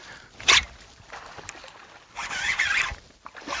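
A brief sharp swish about a second in as the fishing rod works a topwater frog lure, then just before the end a splash as a largemouth bass strikes the frog in the lily pads.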